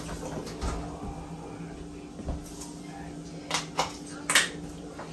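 Kitchen clatter: a handful of short knocks and clicks from dishes and cupboards, the loudest about four and a half seconds in, over a steady low hum.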